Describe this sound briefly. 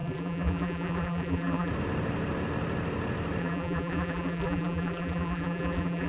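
Utility bucket truck engines running steadily at idle.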